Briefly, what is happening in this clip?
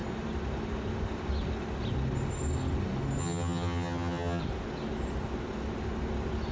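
A CNG-fuelled school bus engine runs with a steady low rumble as the bus creeps forward at walking pace.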